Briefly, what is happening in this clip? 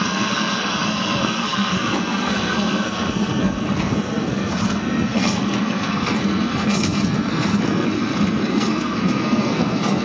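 Water-powered funicular railway carriage running down its track: a steady rumble of wheels on rails, with occasional clicks.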